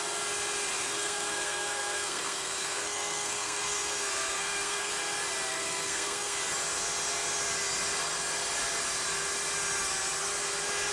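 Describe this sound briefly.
DeWalt cordless circular saw ripping a 2x4 lengthwise, cutting steadily with the blade's whine over the sound of wood being cut.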